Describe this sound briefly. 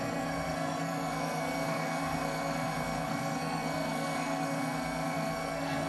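Haas OM-2A CNC vertical mill running with a steady machine whine made of several held tones.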